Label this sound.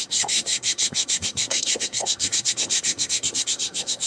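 sanding stick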